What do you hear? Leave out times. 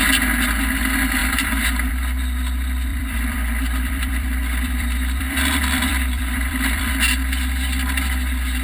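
2013 Polaris RZR side-by-side driving, its engine running steadily in a loud, constant drone with a rushing noise over it.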